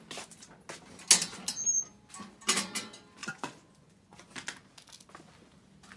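Footsteps with irregular knocks and clatter, loudest about one and two seconds in, and a brief high squeak in between.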